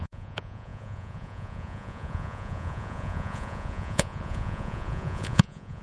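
A football snapped back to a punter: a sharp smack about four seconds in as the ball hits his hands, then a louder single thump of the punt being kicked about a second and a half later, over steady wind rumble.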